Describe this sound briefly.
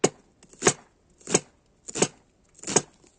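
Cleaver chopping red onion on a wooden cutting board.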